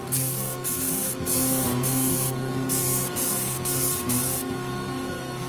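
Rust-Oleum 2X flat grey primer aerosol can spraying in short hissing bursts, about eight in quick succession, then pausing near the end, over a steady low hum.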